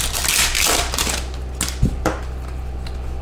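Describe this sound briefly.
Football trading cards being handled: a pack wrapper crinkling and card stock rustling and sliding in irregular bursts, with a few light taps of cards against each other or the table.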